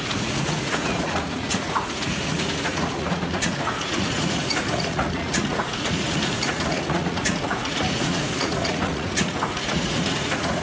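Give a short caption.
Sheet-fed offset printing press running: a steady mechanical clatter and air hiss full of small rapid clicks.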